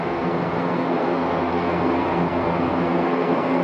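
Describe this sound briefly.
Royal Air Force Airbus A400M's four turboprop engines running at low power as it taxis.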